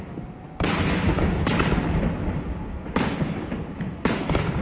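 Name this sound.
fireworks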